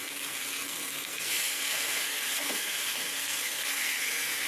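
Pieces of pink salmon sizzling as they fry in a pan, searing on the first side to form a crust. The sizzle gets louder about one and a half seconds in.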